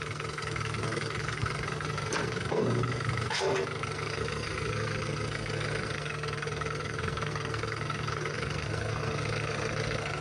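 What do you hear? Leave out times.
Truck engine idling steadily.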